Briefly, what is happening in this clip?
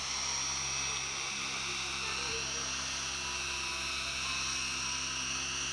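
Align T-REX 550E electric radio-controlled helicopter in flight: the high whine of its brushless motor and drive gears over the steady noise of the spinning rotors, its pitch bending slightly up and down as it manoeuvres.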